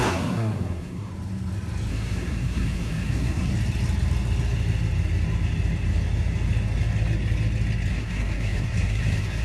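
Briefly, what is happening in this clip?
454 big-block Chevy V8 running steadily at idle through Full Boar FB2540 chambered mufflers, a Flowmaster 40 copy.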